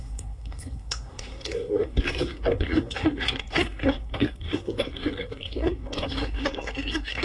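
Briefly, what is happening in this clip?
Close-miked wet chewing and mouth sounds of someone eating steamed king scallop in spicy sauce: a quick, uneven run of small wet clicks and smacks.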